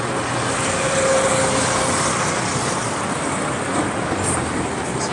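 Steady outdoor background noise with a traffic hum, and a faint held tone between about a half and one and a half seconds in.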